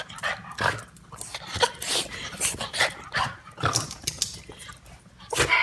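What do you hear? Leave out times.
A schnoodle, a small curly-coated dog, making short, irregular soft barks and whimpers.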